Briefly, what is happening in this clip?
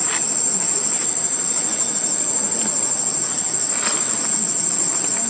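Steady, high-pitched insect chorus shrilling without a break, with a few faint ticks over it.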